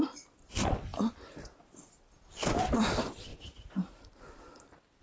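Short whimpering vocal cries and a couple of sharp slapping thuds as two people trade blows on a bed, the loudest hits a little under a second in and a little under three seconds in.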